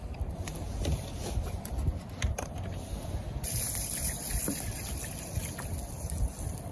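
Water poured from a plastic bottle into an aluminium Trangia mess tin, starting about halfway through as a steady hissing pour. A wood fire crackles with scattered pops throughout.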